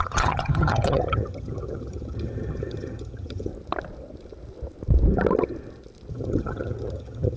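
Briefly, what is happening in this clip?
Sea water sloshing and gurgling around a camera at and below the surface, muffled underwater, with several louder splashes.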